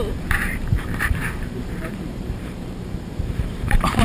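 A voice trailing off at the start, faint murmuring, then a quiet stretch broken by a single sharp click near the end.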